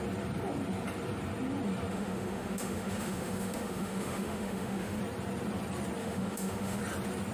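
Metal spatula stirring and scraping potatoes in a metal kadhai, with a few sharp clinks of the spatula against the pan, over a steady low hum.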